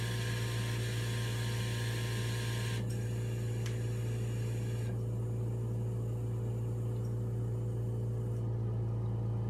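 Puritan Bennett 840 ventilator running its short self-test (flow sensor stage): a steady machine hum with a higher hiss that drops away in steps about two and a half and four and a half seconds in.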